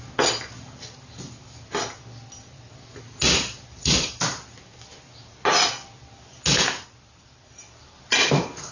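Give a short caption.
Chef's knife knocking on a wooden cutting board as garlic cloves are chopped.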